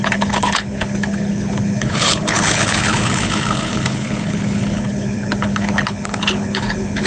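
Small clicks and taps of a toy camper van being handled, its hinged plastic panels and doors opened and shut, over a steady low hum.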